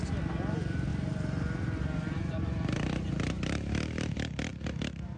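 Low, heavy rumble of SUV engines running in the dunes, with people's voices over it. About halfway through comes a quick run of sharp cracks, about five a second, lasting some two seconds.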